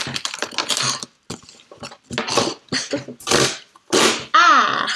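Cardboard packaging being handled and opened by hand: a series of short crunchy rustles and scrapes, the loudest a sharp crunch about four seconds in. A brief wordless vocal sound follows near the end.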